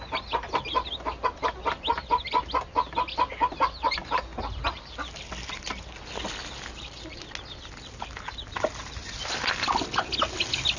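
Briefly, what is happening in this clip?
Mother hen clucking softly in long, rapid, even runs while her chicks peep around her.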